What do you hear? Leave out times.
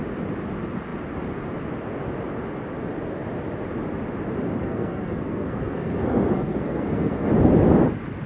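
Wind rushing over the camera microphone while the Suzuki SFV650 Gladius's V-twin runs underneath at road speed.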